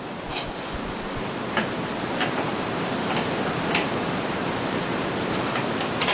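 A few light, irregular metallic clicks of a steel lathe carriage-lock clamp being handled and fitted against the lathe bed way, over a steady background hiss.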